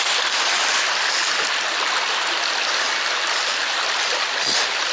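Stream water running steadily, a soft even rushing, with one faint knock near the end.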